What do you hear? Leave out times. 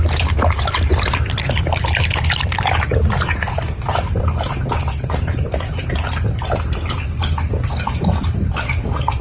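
Great Pyrenees dog lapping water and eating wet food from a stainless steel bowl: quick wet licking and chewing clicks.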